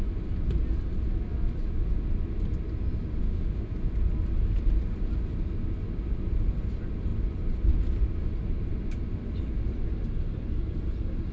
Berlin, Tegel Airport - landing
(binaural) landing at the Tegel airport. hum of the engines, the mics could't handle the pressure of the actual landing so there is some distortion. Crew welcoming the passengers to Berlin (this is always strange - they just arrived as well :). Plane circling on the runway, people unbuckling their belts, taking out hand luggage.